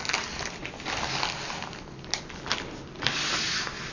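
Soft rustling and crinkling of plastic packaging as it is handled, in a few short stretches with a couple of light taps between them.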